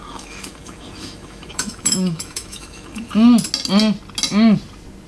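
A woman chewing a mouthful and humming 'mmm' three times in quick succession, each hum rising and falling in pitch. A few light clicks of metal chopsticks against the bowl come just before the hums.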